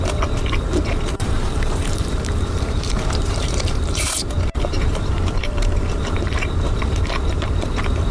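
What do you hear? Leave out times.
Close-miked eating of a cheese-dipped fried chicken drumstick: repeated crisp crunches and crackles of the breaded skin as it is bitten and chewed, with wet mouth sounds. A steady low hum runs underneath.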